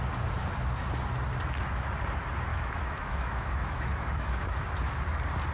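Footsteps of someone walking on a path, faint ticks about once a second, over a steady low rumble of wind on the phone's microphone.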